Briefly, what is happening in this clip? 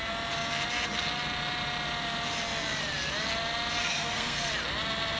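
Small handheld electric rotary tool running with a high whine, its pitch dipping again and again as the spinning bit is pressed into a small part to cut and trim it.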